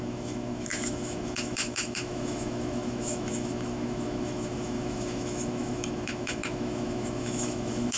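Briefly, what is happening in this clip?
Sharp clicks and taps on a small hard-plastic toy perfume bottle, coming in quick runs of three or four, five runs in all, over a faint steady hum.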